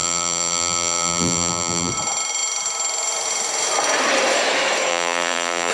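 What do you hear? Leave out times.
Level-crossing warning bell ringing steadily.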